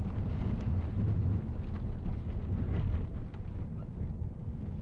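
Steady low rumble inside the cabin of a moving 2007 Volvo V50 2.0D diesel: engine and road noise. A louder thump comes about a second in, and a sharp click just before the end.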